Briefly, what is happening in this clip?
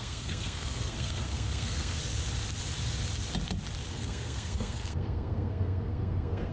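Pork and green peppers stir-frying in a wok: loud sizzling with the metal spatula scraping and clinking against the wok, over a steady low roar.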